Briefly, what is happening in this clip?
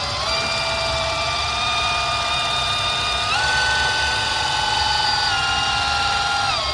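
Snap-on cordless polisher spinning a foam pad against a plastic headlight lens, polishing out rock chips.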